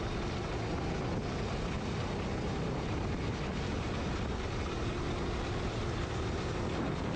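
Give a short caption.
Sodi gasoline kart's engine running steadily as the kart is driven around the track, heard from on board. Its pitch drifts slightly up and down.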